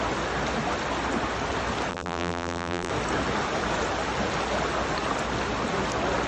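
Fast, shallow river water rushing over a riffle: a steady, even rush of flowing water.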